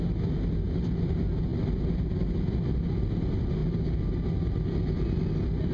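Steady low cabin noise inside an Airbus airliner descending on approach: the jet engines and the airflow past the fuselage, heard through the cabin as an even, deep noise.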